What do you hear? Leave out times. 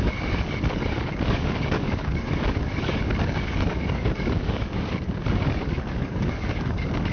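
Wind rushing over a windshield-mounted GoPro Hero Session on a moving car: a steady low rush of airflow buffeting the microphone.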